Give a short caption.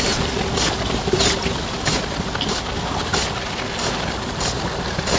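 Small boat riding on choppy river water.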